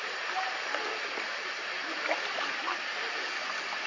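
Gentle seawater lapping and gurgling against a stone quay, a steady wash of water noise with scattered small ticks and splashes.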